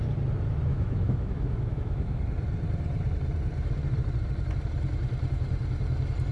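Motorcycle engine running, its low note settling into an even pulsing about a second in.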